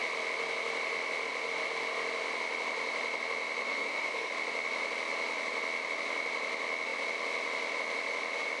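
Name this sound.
air compressor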